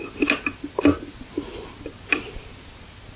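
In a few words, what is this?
engine parts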